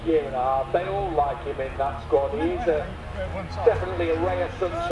Silverstone Circuit, Towcester, UK - british motorcycle grand prix ... 2021
moto grand prix free practice one ... maggotts ... dpa 4060s to MixPre3 ...